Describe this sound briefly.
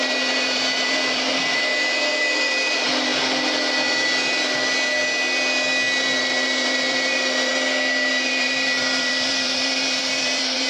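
CNC router spindle running steadily while its bit carves into wood: a constant machine whine with held tones over the hiss of cutting.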